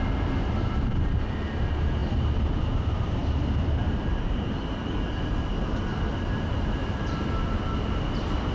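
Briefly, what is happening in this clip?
City street traffic noise.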